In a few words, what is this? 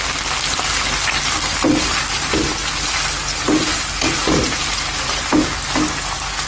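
frying vegetables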